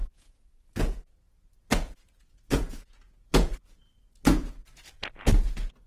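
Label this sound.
thump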